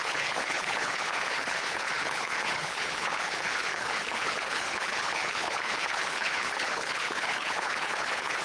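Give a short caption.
Concert audience applauding, a steady, sustained applause.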